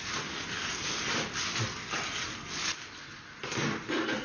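Kitchen knife slicing green peppers on a cutting board: a few sharp knocks of the blade striking the board, the loudest a little before the end, over a steady hiss.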